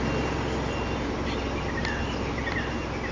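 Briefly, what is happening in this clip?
A vehicle engine idling with a steady low hum that slowly fades, while birds chirp.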